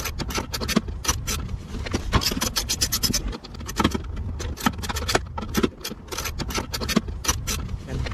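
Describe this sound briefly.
Socket ratchet clicking in irregular runs of quick clicks, with short pauses between, as bolts are loosened.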